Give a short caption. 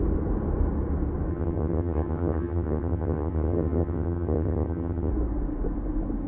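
A car driving, its engine and road noise making a steady low rumble.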